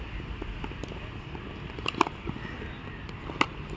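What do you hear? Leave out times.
Sharp cracks of cricket bats striking balls in practice nets.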